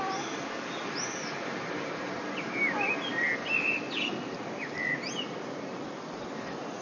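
Siamese cat making a run of short, warbling, chicken-like chirps while hunting, loudest from about two seconds in for roughly three seconds, with a few fainter high chirps before, over a steady low hiss.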